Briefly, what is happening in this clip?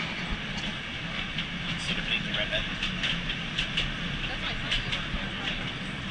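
Underground mine tour train running through a rock tunnel, heard from on board: a steady running noise from the cars on the track.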